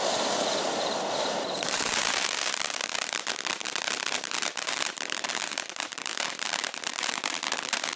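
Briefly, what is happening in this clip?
Ground fountain firework spraying sparks with a steady hiss.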